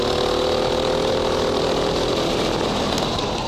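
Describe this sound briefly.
Go-kart engine heard from onboard, its pitch climbing steadily as the kart accelerates.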